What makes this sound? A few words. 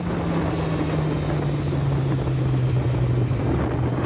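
motorcycle engine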